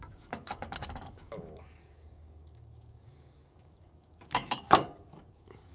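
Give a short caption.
Steak sizzling as it sears in a cast iron skillet with onions and mushrooms, with a spatula scraping and clicking against the pan.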